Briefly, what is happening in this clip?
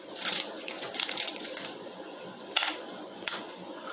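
Plastic Gatorade bottle being handled and its screw cap twisted open.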